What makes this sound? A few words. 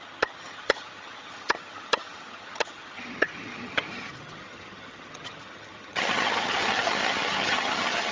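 pouring water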